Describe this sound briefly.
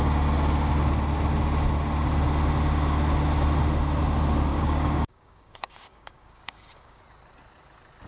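Land Rover ambulance's diesel engine running steadily, heard from inside the cab while driving.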